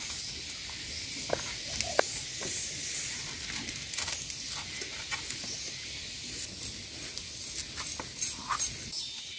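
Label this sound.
machete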